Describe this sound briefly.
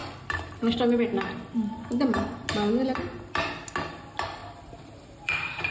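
A spoon stirring dry fruits frying in ghee in a pan.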